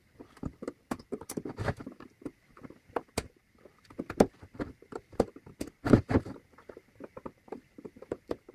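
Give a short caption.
Pliers gripping, twisting and prying at the spot-welded nickel strips on a Ryobi 40V battery pack's plastic cell holder: irregular small clicks, scrapes and crackles of metal on metal and plastic, with a few sharper snaps.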